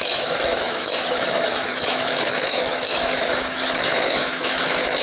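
Electric hand mixer running steadily, its wire beaters whipping a creamed butter, margarine and sugar cookie batter in a bowl, with scattered light clicks.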